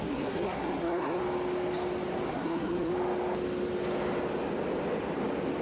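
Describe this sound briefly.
Heavy drilling-rig machinery running steadily: a loud, even rumble and hiss with a few steady hum tones.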